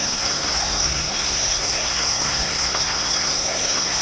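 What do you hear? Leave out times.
Insects droning steadily at a high pitch, growing gradually louder, with a few sharp clicks here and there.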